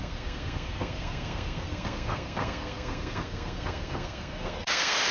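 Escalator running: a steady low rumble with faint clicking from the moving steps. Near the end it gives way abruptly to a loud, steady hiss.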